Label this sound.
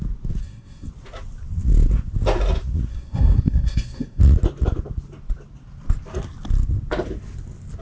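cat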